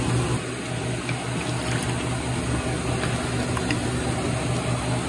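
Steady low kitchen hum with a hiss beneath it, and a few faint light clinks.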